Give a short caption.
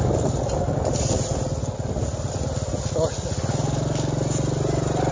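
Small motorbike engine.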